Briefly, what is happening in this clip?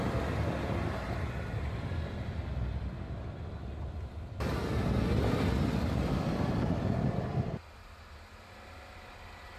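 Jeep Wrangler driving through deep snow: the engine runs under load as the tyres push through the snow, loud and close for the first two-thirds with two abrupt jumps in level.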